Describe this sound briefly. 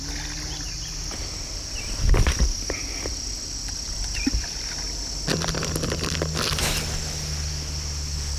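Steady high-pitched chorus of crickets and other insects, with a few dull thumps from footsteps and handling in the grass.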